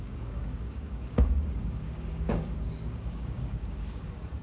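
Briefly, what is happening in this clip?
Tafton dough slapped onto the inside wall of a clay tandoor with a baker's cushion.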